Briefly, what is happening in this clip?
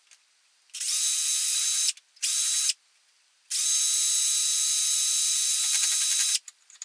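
Electric drill boring holes through a thin wooden plate.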